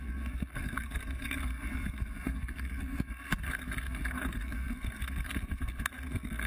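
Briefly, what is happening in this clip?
Mountain bike rolling over a dirt forest trail, heard through a handlebar-mounted camera: a loud, steady rumble of knobby tyres on dirt and roots, with continual small rattles and knocks from the bike and the mount.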